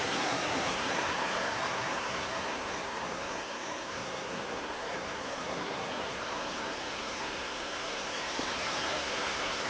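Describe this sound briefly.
Sea surf: waves breaking and washing on the shore in a continuous rush.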